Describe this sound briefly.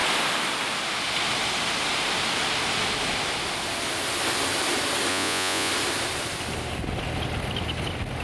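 Rushing water from a waterfall and a fast rocky stream makes a steady, even roar.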